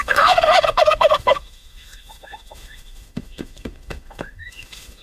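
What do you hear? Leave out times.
Domestic fowl calling: a long run of short repeated notes over a steady high drone.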